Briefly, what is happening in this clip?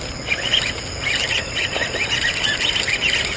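Baitcasting reel and rod working a topwater frog lure.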